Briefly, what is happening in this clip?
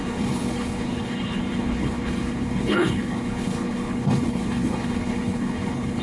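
Cabin sound of a Golden Dragon Astar electric city bus under way: a steady hum from the electric drive and the road.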